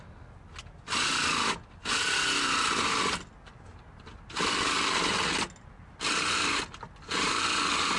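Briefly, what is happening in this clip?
Small battery-powered pumpkin carving saw running in five short bursts as it cuts into a pumpkin, the last burst running longest.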